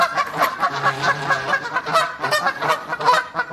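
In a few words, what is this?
goose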